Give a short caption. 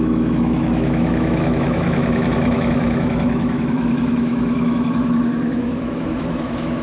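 The 1966 Willys pickup's swapped-in Chevrolet Opala engine, which runs on ethanol, idling steadily just after starting.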